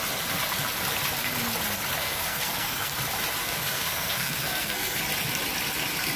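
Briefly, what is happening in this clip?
Steady running and splashing water in a stingray holding tank, with no breaks or distinct events.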